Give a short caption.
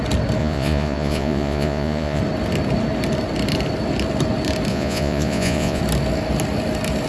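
N scale model freight train of tank cars rolling along the track: a steady hum with a patter of small clicks from the wheels on the rails.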